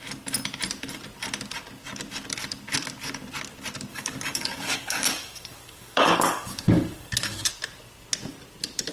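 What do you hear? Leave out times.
Hand socket ratchet clicking in quick runs as the two through-bolts holding a starter motor together are backed out, with a few sharp knocks in between.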